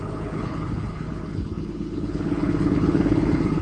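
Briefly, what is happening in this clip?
Cummins 6.7 diesel engine of a Ford F750 truck running steadily.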